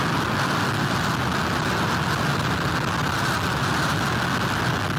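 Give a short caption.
Hurricane wind and heavy surf: a loud, steady, dense noise that holds an even level throughout with no let-up.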